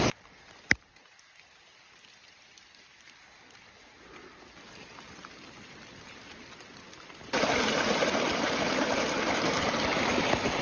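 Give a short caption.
A small waterfall and cascading mountain creek: a steady rush of water splashing over mossy rocks.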